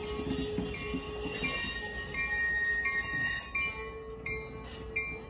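Passenger train cars rolling past, their steel wheels squealing on the rails in several high, steady tones that switch on and off from about one and a half seconds in, over a lower steady tone.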